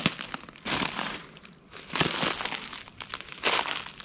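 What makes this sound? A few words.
footsteps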